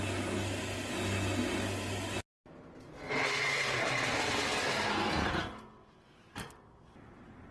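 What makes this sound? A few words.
sanding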